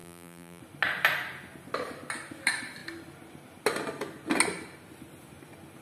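Aluminium pressure cooker's lid being fitted and locked shut by its handles: several light metal clanks and knocks spread over about four seconds.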